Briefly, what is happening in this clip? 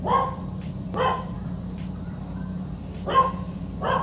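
A dog barking in short, separate barks, about six of them spaced unevenly, over a steady low hum.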